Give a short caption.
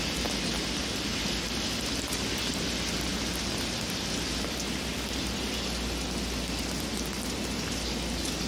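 Snow falling steadily through pine branches: an even hiss with a few faint ticks scattered through it.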